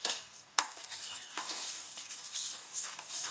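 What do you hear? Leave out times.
A metal spoon stirs a thick, wet cornflour-and-curd spice paste in a stainless steel bowl, clicking and scraping against the sides in quick, continuous strokes.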